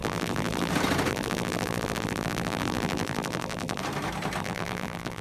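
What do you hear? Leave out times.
Hotwired universal motor of a Logik washing machine spinning the drum flat out, the whole machine shaking and banging in a fast, loud clatter.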